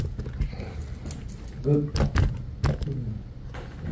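Scattered light clicks and taps, several in a row at the start and a few more later, with a brief murmur of a voice near the middle.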